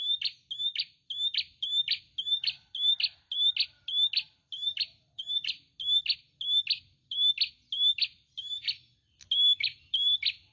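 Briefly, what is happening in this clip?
A caged tailorbird (prenjak) calling loudly with short, sharp, high notes.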